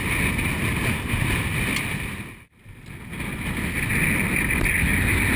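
Wind buffeting an action camera's microphone, with water and boat noise on a choppy sea. The sound fades out briefly about halfway and comes back, and a single sharp click comes near the end.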